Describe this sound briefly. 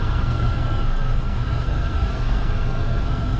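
Steady low drone of a river passenger boat's engines, heard from inside the enclosed cabin.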